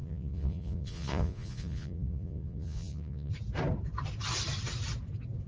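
Plastic laundry-product bottles knocked and set down on a wire shelf and the washer top, with two sharp knocks, the louder about three and a half seconds in, followed by a brief scraping shuffle.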